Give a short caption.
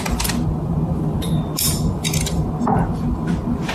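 Buldak noodles and sauce simmering and sizzling in a frying pan over a gas burner while being stirred with chopsticks.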